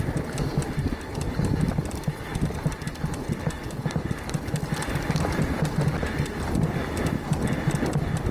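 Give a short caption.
Ride noise from a bicycle-mounted camera rolling over rough, cracked asphalt: a steady rumble with rapid, irregular knocking and rattling from road vibration, mixed with wind.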